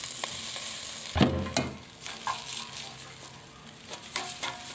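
Raw potato sticks sliding off a paper plate and tumbling into an air fryer's non-stick frying basket, a steady rustling hiss, then a loud knock about one and a half seconds in and a few lighter knocks and clatters as the fries and basket are handled.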